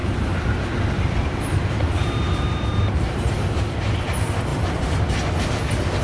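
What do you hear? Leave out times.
Double-stack container freight train rolling past: a steady, loud rumble of wheels and well cars on the rails.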